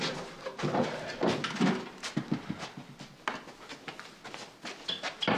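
Paper rustling and a series of light knocks and clicks as small objects are handled and set down on a wooden desk, the sharpest knock near the end.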